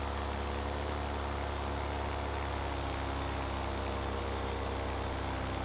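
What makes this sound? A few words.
paramotor engine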